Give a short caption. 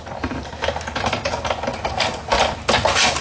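Sizzix Big Shot die-cutting machine being hand-cranked.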